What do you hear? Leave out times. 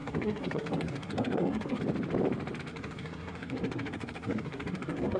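Robinson R44 Clipper II helicopter running on the ground, its Lycoming six-cylinder engine and two-bladed main rotor turning with a rapid, steady beat that swells and fades in loudness.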